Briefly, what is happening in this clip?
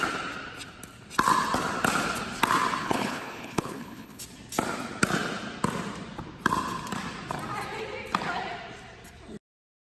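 Pickleball rallies.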